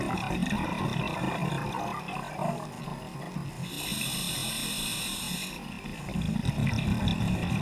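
Scuba diver breathing through a regulator underwater: a low bubbling rumble of exhaled air, a hissing inhalation through the regulator about three and a half seconds in lasting about two seconds, then another bubbling exhalation.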